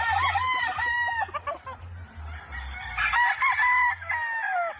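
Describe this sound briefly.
Many gamefowl roosters crowing over one another, crow after crow overlapping without pause.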